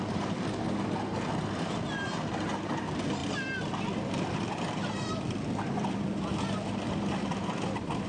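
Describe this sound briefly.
Wooden-spoked, metal-rimmed wheels of a field gun and limber rumbling steadily over concrete as the crew haul them on drag ropes, with the crew's footsteps.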